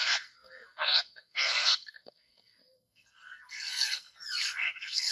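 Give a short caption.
A flock of laughingthrushes (poksay) calling.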